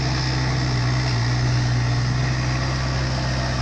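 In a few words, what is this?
backhoe loader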